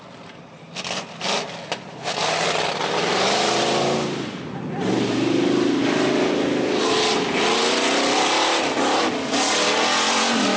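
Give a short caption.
Off-road race buggy engines revving hard, the pitch climbing and dropping over and over with throttle and gear changes as the buggies drive through mud.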